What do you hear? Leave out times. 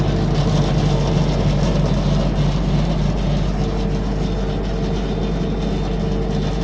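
Steady electrical hum of running machinery: a low drone with a buzzing overtone.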